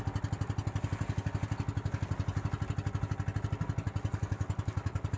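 Outrigger boat's engine running steadily while trolling, a rapid, even putter of firing pulses.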